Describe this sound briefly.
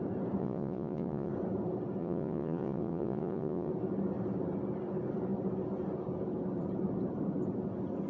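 Dump truck's engine and road noise, a steady unbroken drone while driving.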